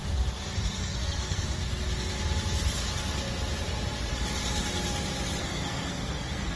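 Rear-loading garbage truck's engine running at idle as the truck goes by, a steady low rumble that swells a little in the middle as it comes closest.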